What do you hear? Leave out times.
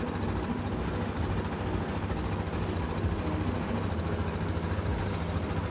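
Motorboat engine running steadily under way, a fast, heavy chugging, with a steady rush of water along the hull.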